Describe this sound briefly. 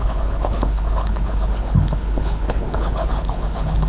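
Stylus tapping and scratching on a tablet screen while handwriting, a run of light, irregular clicks over a faint steady hum.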